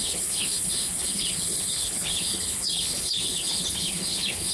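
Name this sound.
bird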